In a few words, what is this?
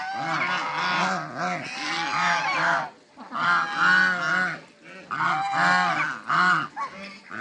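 goose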